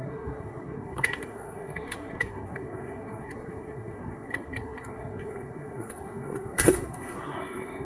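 Small metal clicks and ticks of an Asvape AIM-9 RDA atomizer being twisted apart by hand, with one sharper click about three-quarters of the way through as its parts come apart. A steady low hiss lies under it.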